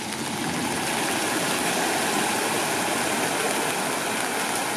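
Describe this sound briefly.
Floodwater running along a flooded street and spilling over the kerb.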